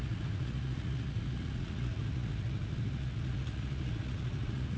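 Suzuki GSX-R1000 K7's inline-four engine running at a steady, unchanging speed, with no revving.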